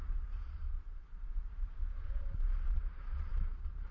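Wind buffeting the microphone of a camera carried by a moving skier, a heavy low rumble, with the hiss of skis sliding over snow.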